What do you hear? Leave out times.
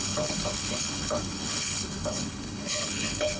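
Silicone spatula tapping and scraping in a non-stick pan as scrambled egg is pushed out, over a faint sizzle of hot oil.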